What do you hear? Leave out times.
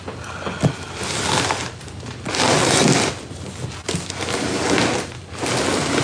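Hands rubbing and sliding over a large cardboard box wrapped in plastic packing tape, and the box shifting across a wooden table: several bursts of rustling and scraping with a few light knocks.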